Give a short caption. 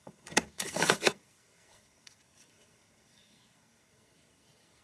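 Plastic trim cover over a Toyota Yaris's rear wheel arch being unclipped and pulled away: a few sharp clicks.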